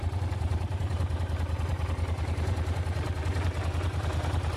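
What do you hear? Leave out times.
Yamaha TDM900's 900 cc parallel-twin engine idling steadily.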